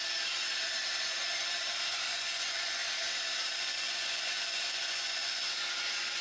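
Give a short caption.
Handheld craft heat gun blowing steadily with a faint constant hum, used to dry the freshly painted tray surface.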